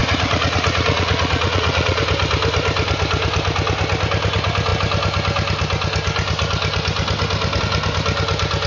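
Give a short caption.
Single-cylinder diesel engine of an RT 140 hand tractor running steadily with an even, rapid firing beat.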